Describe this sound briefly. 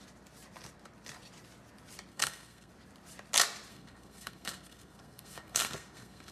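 Tarot cards being shuffled and laid out by hand on a hard countertop: scattered short, sharp card snaps and taps at irregular intervals.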